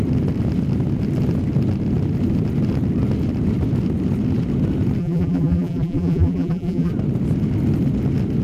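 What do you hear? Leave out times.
Airbus A330-200 take-off roll heard from inside the cabin: the jet engines at take-off thrust and the runway rumble make a loud, steady, deep noise as the airliner accelerates.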